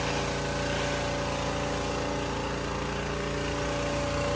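Pressure washer running steadily, its motor and pump making a constant drone while the wand sprays a hissing jet of water onto a pickup's wheel.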